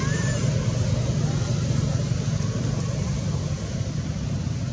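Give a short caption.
Steady low rumbling background noise outdoors.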